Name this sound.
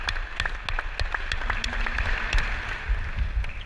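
clapping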